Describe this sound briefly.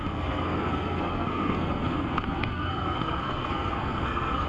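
O scale model train running on three-rail track, heard from a camera riding on the train.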